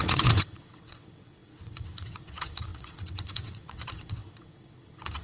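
Typing on a computer keyboard: quiet, irregular keystrokes, a few a second.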